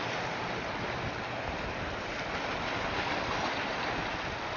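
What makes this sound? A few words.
wind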